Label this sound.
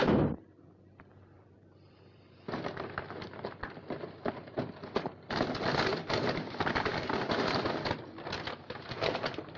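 wrapping paper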